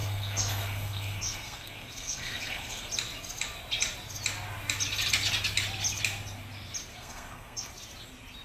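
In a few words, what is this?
rooster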